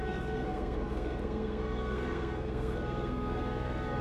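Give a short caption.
Kubota LX2610 compact tractor's three-cylinder diesel engine running steadily while the front-loader grapple handles a log.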